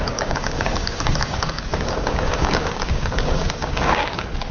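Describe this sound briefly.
Screwdriver driving the last screw into the plastic underside of a laptop: a rapid run of small clicks and scrapes, with a few sharper clicks.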